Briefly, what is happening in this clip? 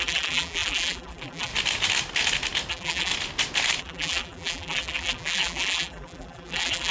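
A plastic 6x6 speedcube being turned fast by hand: runs of rapid clicking and clacking layer turns, broken by short pauses.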